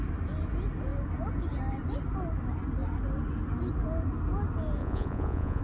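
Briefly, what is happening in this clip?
Steady low road and engine rumble of a car driving, heard from inside the cabin.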